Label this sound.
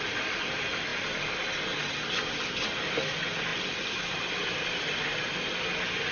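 tap water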